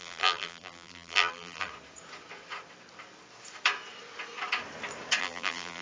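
Metal hand tools and parts clinking against a car's exhaust pipe as a sensor fitting is worked on from underneath: several sharp, irregular clinks, each ringing briefly.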